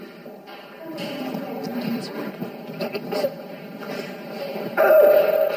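Indistinct voices, with one voice rising to a loud call about four and a half seconds in.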